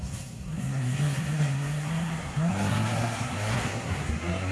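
Off-road 4x4's engine revving hard under load as it climbs a steep dirt slope, its pitch rising and falling repeatedly; it grows louder about a second in.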